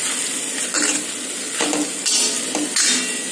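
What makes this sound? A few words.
frying food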